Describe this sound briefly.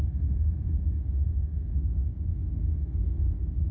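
Cabin rumble of a Boeing 747-8 taxiing, heard from a seat over the wing: a steady low rumble of the GEnx engines and the rolling gear.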